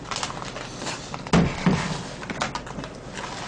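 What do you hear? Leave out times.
Table clatter: a plastic snack bag crinkling as seasoned laver flakes are shaken out of it into a bowl, with short clicks of chopsticks and dishes.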